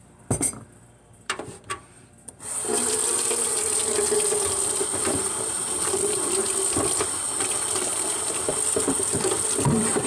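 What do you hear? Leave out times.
A few soft clicks and knocks.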